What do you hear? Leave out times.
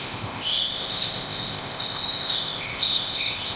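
Forest songbirds singing repeatedly in high, rapid twittering and trilling phrases.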